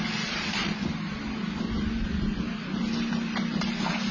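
A steady low motor hum under a hiss of background noise, with short sharp clicks about half a second in and again about three and a half seconds in.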